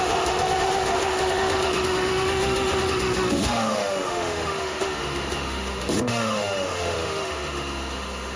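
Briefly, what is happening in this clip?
1990 Kawasaki KX250's two-stroke single-cylinder engine idling.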